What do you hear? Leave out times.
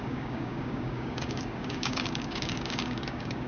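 Plastic packaging and bubble wrap crinkling and crackling as they are handled, with small clicks and taps. The crackling comes in bunches.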